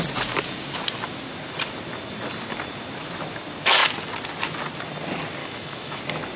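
Forest ambience: a steady high-pitched insect drone, with scattered soft clicks and scuffs and one short, loud scuffing noise about three and a half seconds in.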